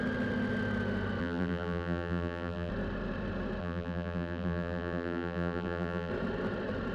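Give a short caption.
Triumph Sprint motorcycle's three-cylinder engine running on the move, heard from a camera mounted on the bike.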